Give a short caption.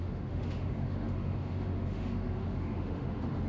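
Scania city bus driving in service, heard from inside: steady engine hum and road noise with scattered knocks and rattles.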